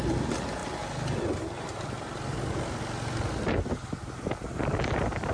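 Motorbike running along a road, its engine a steady low hum under wind buffeting the microphone. The buffeting gets gustier and louder from a little past halfway.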